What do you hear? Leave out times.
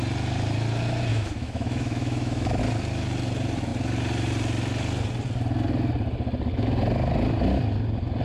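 Yamaha Raptor 700R sports quad's single-cylinder four-stroke engine, fitted with an aftermarket Monster exhaust, running as the quad is ridden along a trail.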